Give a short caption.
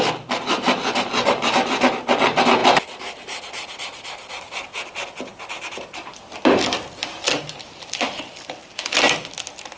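Blue masking tape being pressed down, torn and peeled back on bare car-body sheet metal: crackling, rasping rubs and tears in short, irregular strokes.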